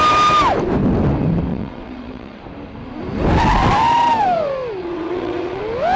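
Motors and propellers of an X210 FPV racing quadcopter, heard close from its onboard camera: a whine that rises and falls with the throttle. It is held high, cuts out about half a second in, comes back about three and a half seconds in, sinks low and then climbs again near the end.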